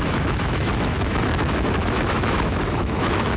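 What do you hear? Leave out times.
Heavy wind buffeting the microphone of a motorcycle riding at about 50 km/h, with engine and road noise underneath; loud and steady.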